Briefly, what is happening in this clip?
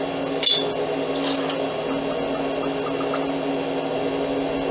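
Vodka poured from a glass bottle into a metal cocktail shaker tin holding ice.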